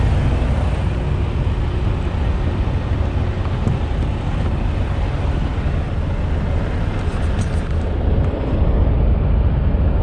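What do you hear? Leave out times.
Steady low rumble of semi-truck engines idling, with a few short knocks.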